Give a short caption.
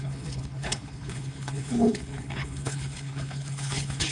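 Bubble wrap and plastic packaging crinkling and crackling as a parcel is handled and cut open, over a steady low hum.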